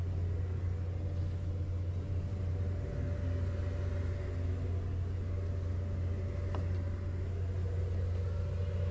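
Steady low hum of a car idling, heard from inside the cabin, with a single sharp click about six and a half seconds in.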